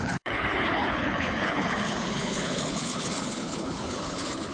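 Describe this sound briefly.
Jet engine noise from Blue Angels F/A-18 Super Hornets flying a formation pass.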